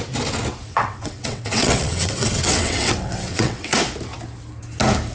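Knife slicing through the packing tape on a corrugated cardboard shipping box, then the cardboard flaps being pulled open and folded back. Scraping throughout, with a few sharp knocks of the cardboard, the loudest near the end.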